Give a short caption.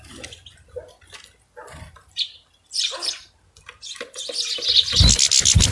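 European goldfinch at a seed tray.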